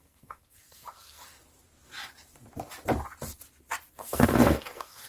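Pages of a large hardback picture book being turned and handled: a few short paper rustles in the second half, the loudest just before four and a half seconds in.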